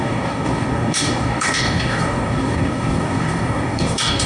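A utensil clinking lightly against a bowl three times while roasted peppers are spooned out: two clinks close together about half a second in, a third near the end, over a low room hum.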